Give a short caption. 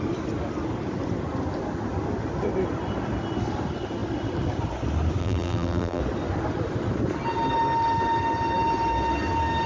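Steady street traffic rumble.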